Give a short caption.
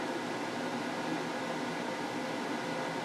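Steady hiss with a faint constant hum: kitchen room tone with no distinct sounds.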